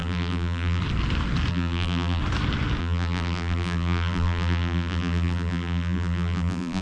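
Model train running along the layout track: a steady low rumble with a light rushing hiss and faint clicks, which eases off about seven seconds in.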